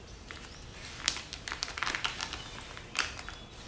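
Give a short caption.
Parchment paper crinkling and rustling as it is handled and peeled away from a rolled sponge cake.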